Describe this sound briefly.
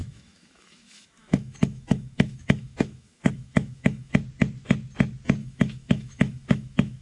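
A wooden tent stake being driven into the ground with an axe.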